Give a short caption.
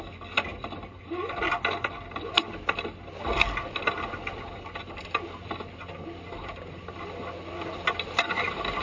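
Sailboat winch ratchets and deck hardware clicking irregularly as the crew trims the spinnaker sheets through a gybe.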